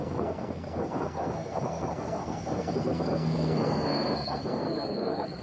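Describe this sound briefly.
Road and engine noise of a vehicle driving through town traffic.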